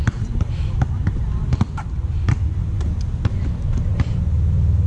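Basketball bouncing on an outdoor hard court: an irregular series of sharp bounces as the ball is dribbled, over a steady low rumble.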